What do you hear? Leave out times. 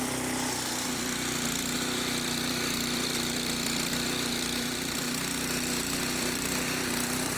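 Petrol-engined verticutter (lawn scarifier) running steadily as it is pushed across a mossy lawn, its blades cutting into the turf to loosen and pull out moss.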